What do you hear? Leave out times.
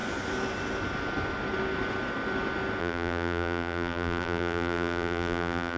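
Electric commuter train standing at the platform, its onboard equipment running with a steady hum and a thin, constant high whine, with a fainter lower tone that comes and goes.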